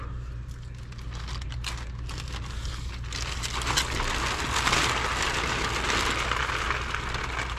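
Plastic sheeting crinkling as a cut section of drain pipe is handled inside a plastic bag, then, from about three seconds in, water from the opened drain line pouring and splashing into the bag with a steady hiss.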